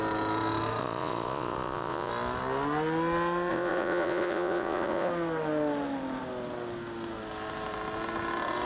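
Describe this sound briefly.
RC Phoenix Edge 540 model aerobatic plane's engine, through a can muffler, running in flight. Its pitch sweeps up and down several times as the plane throttles and passes overhead.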